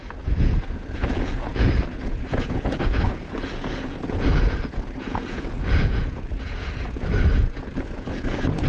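2020 Specialized Enduro Comp mountain bike rolling fast down a dirt trail: tyres crunching over dirt and leaf litter and the bike rattling, with irregular dull thumps over bumps about once a second.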